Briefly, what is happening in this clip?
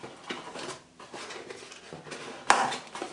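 Unboxing handling of a cardboard box, bubble wrap and plastic bags: irregular rustling and crinkling with knocks and taps as parts and a power brick are set down on a wooden table.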